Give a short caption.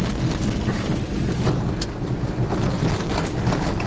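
Motor vehicle driving along a rough forest road, heard from inside the cab: a steady low engine and road drone with scattered knocks and rattles as the wheels hit bumps.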